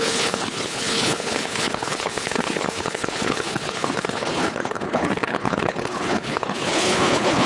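Motorboat underway: a dense crackling patter of water against the hull and wind on the microphone. Underneath is the faint steady hum of the 175 hp Mercury Black Max outboard.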